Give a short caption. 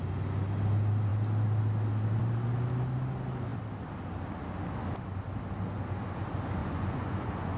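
Steady traffic and street noise.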